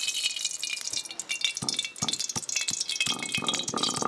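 Cooking oil pouring in a thin stream from a plastic bottle into an empty aluminium karahi, with small clinks against the metal pan.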